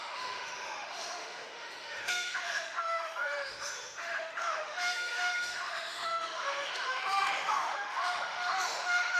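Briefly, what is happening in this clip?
Live basketball game sound in a large indoor hall: a ball bouncing on the hardwood court amid voices echoing in the hall.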